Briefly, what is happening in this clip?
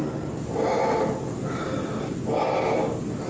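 A man breathing hard and rhythmically through an open mouth, out of breath after about 80 push-ups.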